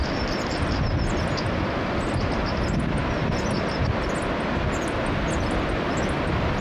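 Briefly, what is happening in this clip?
Outdoor ambience of wind rumbling on the microphone, with short high chirps over it. It switches abruptly between a low hiss and the louder wind and chirping.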